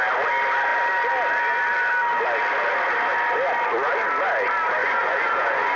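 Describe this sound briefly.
HR2510 radio's speaker receiving on 27.085 MHz: a steady loud hiss of band noise with several whistling carrier tones and garbled, overlapping voices of other stations.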